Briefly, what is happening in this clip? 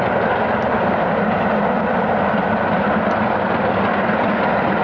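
Steam locomotive 70013 Oliver Cromwell, a two-cylinder BR Standard Class 7 'Britannia' Pacific, running fast with a steady exhaust beat that grows louder as the train approaches.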